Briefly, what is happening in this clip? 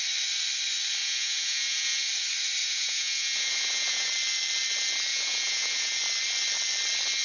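A homemade scroll saw running steadily with a high whirring clatter as its blade cuts through small wooden blocks.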